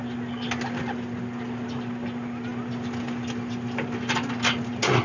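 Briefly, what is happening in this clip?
Birds calling.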